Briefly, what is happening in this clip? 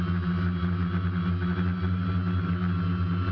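DJI Phantom quadcopter's four electric motors and propellers humming steadily in flight, heard through the GoPro mounted on the drone itself.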